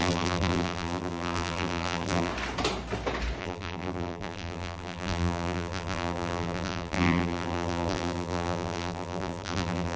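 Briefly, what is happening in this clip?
Household cleaning noises: scattered knocks and clatter of things being handled and moved, over a rustling, rain-like noise.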